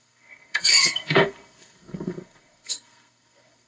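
Metal clinks and knocks from a clamshell heat press as its clamp handle is released and the hot upper platen is eased open under hand pressure, the loudest knock about one and a half seconds in, then a small click near the end.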